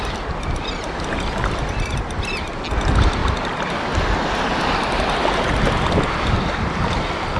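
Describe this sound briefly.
Small waves lapping and sloshing in shallow surf, with wind rumbling on the microphone.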